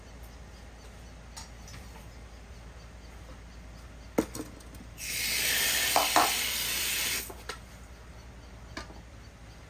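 A water tap turned on for about two seconds, water gushing out with a steady hiss that starts and stops abruptly. A couple of sharp knocks come just before it.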